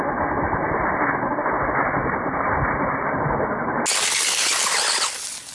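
Tamiya Brat RC buggy with a brushless motor spinning its tyres in loose dirt and dry leaves, giving a dense gritty crackle of flung dirt over a low rumble. About four seconds in, the sound changes abruptly to a brighter hiss that fades near the end.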